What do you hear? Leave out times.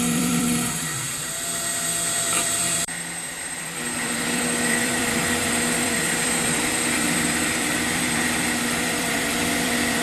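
CNC router spindle running at about 7,200 RPM, its 7/64-inch bit milling a grid pattern into an aluminum plate: a steady machine whine mixed with the noise of cutting metal.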